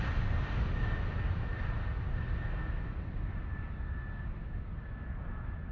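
Jet airliner engine and cabin noise heard from a window seat during the climb after takeoff: a steady low rumble with a faint thin whine, slowly fading out.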